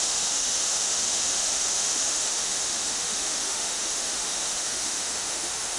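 River current rushing over a shallow riffle, a steady hiss of running water. The river is running high and pushing heavy after rain.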